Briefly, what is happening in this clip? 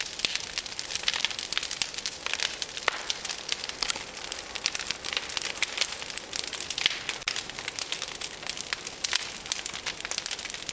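A large brush pile of tree branches burning in a bonfire, with dense, fast crackling and popping.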